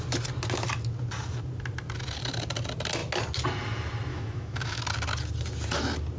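Scissors snipping through a sheet of paper, with the paper rustling and crackling as it is handled: a few short scattered snips and clicks.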